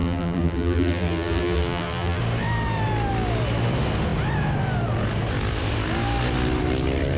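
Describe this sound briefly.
Several motorcycle engines running together.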